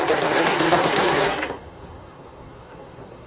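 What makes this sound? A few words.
sewing machine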